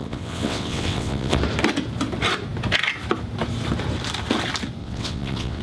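A cardboard retail box being opened and its packaging handled: a continuous rustle of cardboard and crinkling plastic, with many small crackles and scrapes.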